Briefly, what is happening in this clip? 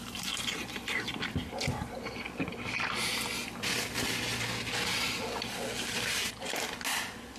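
A person eating a piece of sauced seasoned chicken: wet chewing and smacking with scattered little clicks.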